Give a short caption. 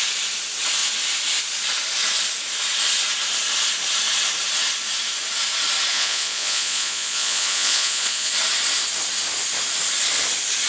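Oxford CUTmaker 551 air plasma cutter's arc cutting through 8 mm mild steel.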